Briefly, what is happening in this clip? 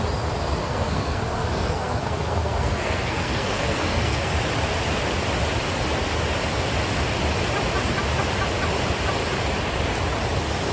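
Steady forest ambience.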